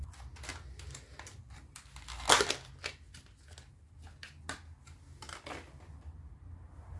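Clear plastic case of a new LPG injector being handled and opened: a string of light plastic clicks and rattles, the loudest about two and a half seconds in.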